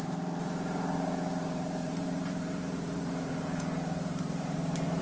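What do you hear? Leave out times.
A motor's steady low hum, slowly growing louder, with a few faint clicks.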